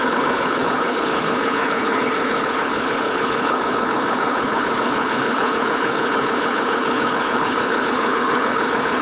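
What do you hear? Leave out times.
Radio-controlled model truck running, heard from a camera mounted on it.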